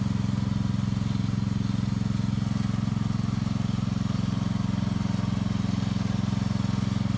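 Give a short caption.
Wheel Horse garden tractor's engine running steadily under load as it pulls a single-furrow plough through garden soil.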